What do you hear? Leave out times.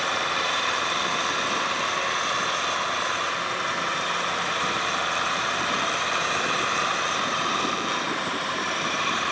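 Farm tractor's diesel engine running hard under load, hauling a trailer of rice sacks through deep mud. The sound is steady and loud.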